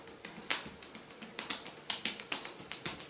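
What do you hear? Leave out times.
Oiled hands kneading and pressing into bare skin on a back, making a quick, irregular run of sharp, wet clicks and smacks as palms and fingers grip and lift off the skin.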